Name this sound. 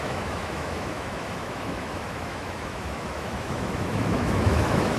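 ocean waves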